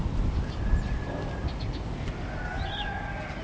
睿友學校, Jinsha Township - Small Square
Small village, Election propaganda vehicles, Dogs barking, Chicken sounds
Zoom H2n MS +XY